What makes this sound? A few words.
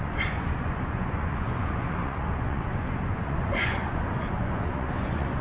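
breathing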